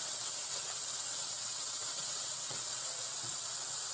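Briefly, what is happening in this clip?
Hot water running steadily from a kitchen faucet: a constant, even hiss.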